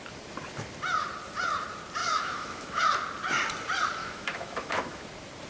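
A crow cawing about six times in a quick series, followed by a few sharp metal clicks near the end, one of them loud, from small engine parts being handled.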